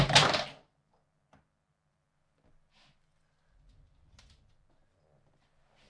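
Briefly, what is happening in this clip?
Makeup products and a phone falling and clattering onto the floor.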